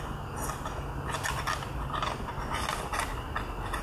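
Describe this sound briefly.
Soft scattered clicks and rubbing of a plastic dashboard air-vent assembly being handled as the gauge's thin wire is fed through it.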